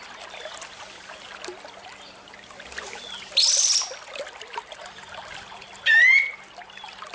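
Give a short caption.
Kapas tembak singing over and over.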